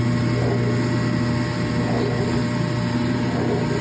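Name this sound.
washing machine motor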